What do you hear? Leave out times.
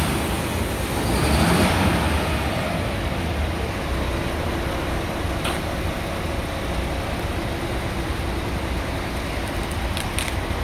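Heavy diesel truck running steadily, a low hum.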